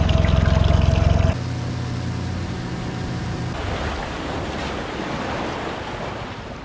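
An engine running hard and loud for about the first second and a half, then an abrupt change to a quieter, steady engine hum. Near the middle the hum gives way to a steady rushing noise.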